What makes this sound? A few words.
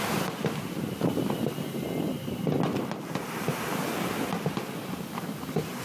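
fireworks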